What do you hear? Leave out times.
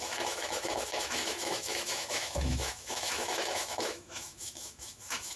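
Two-tone shaving brush rubbing soap lather over a shaved scalp: a faint, rapid scratchy swishing of bristles.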